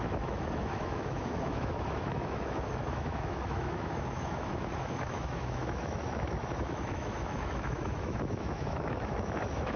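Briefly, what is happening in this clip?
Canal express boat's engine running loud and steady while the boat is underway, with wind noise over it.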